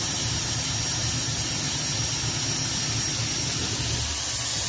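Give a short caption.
CNC-converted Grizzly G0704 milling machine, driven by a belt-driven 2.2 kW water-cooled spindle, cutting metal stock with an end mill.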